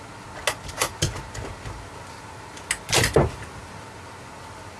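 Cylinder head of a Kawasaki ZX-7R inline-four engine being lifted off the cylinder block by hand: a few light knocks about a second in, then a louder cluster of metal clunks a little past three seconds as it comes free.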